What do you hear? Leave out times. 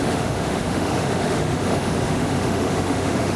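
HondaJet twin-turbofan business jet taking off past the listener.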